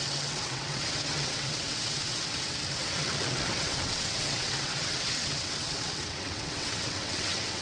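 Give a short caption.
Vehicle driving through floodwater, heard from inside the cab: a steady low engine hum under a constant rush of water spraying from the tyres.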